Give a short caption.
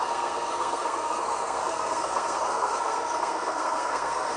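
Radio-controlled scale ten-wheel truck driving over dirt and brush.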